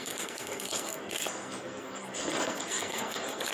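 Packing paper crinkling and rustling as it is handled and pulled from around a wrapped potted orchid, with a few sharp crackles.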